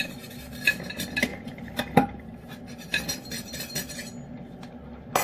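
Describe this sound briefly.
A spoon clinking and scraping against dishes, in scattered taps and a few short spells of stirring, over a steady low hum.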